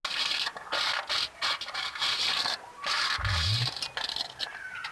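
Steel spoon scraping and stirring against the metal pan holding thickened, reduced milk, in repeated short strokes. A low thump about three and a half seconds in.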